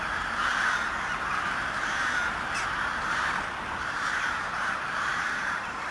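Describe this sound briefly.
A large flock of crows calling together, many overlapping caws merging into a continuous din.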